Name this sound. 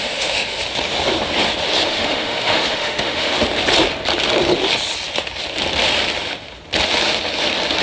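fabric rustle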